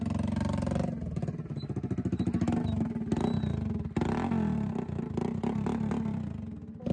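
Hero HF Deluxe single-cylinder motorcycle engine running and revving under way, breathing through a homemade upright tractor-style silencer pipe, its exhaust pulses plainly heard. The sound changes abruptly three times as different passes are cut together.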